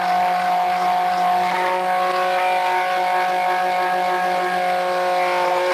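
Stick blender running steadily in a plastic jug of soap batter, a constant motor hum with several fixed pitches. It is blending batter that has thickened very fast, to bring it back to fluid, a speed-up the soaper puts down to the fragrance oil.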